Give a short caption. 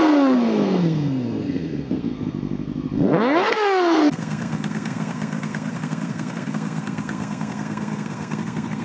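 Suzuki GSX-R sport bike engine revved over and over with quick throttle blips, the pitch rising and falling many times. After a cut comes another run of sharp revs.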